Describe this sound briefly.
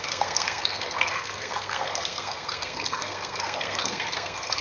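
Steady running water, like a tap filling a tub, with a few dull thumps.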